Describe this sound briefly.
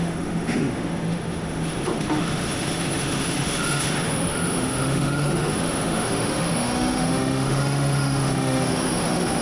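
Becker oil-lubricated rotary vane vacuum pump on a variable-frequency drive starting up: its motor hum rises in pitch.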